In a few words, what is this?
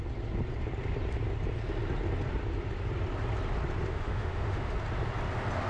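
wind noise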